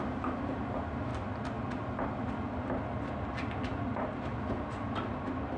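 Prawn heads and shells sizzling in hot oil in a stainless steel pot while a wooden spoon crushes them, knocking irregularly against the pot, to toast them and draw out their juices for the stock.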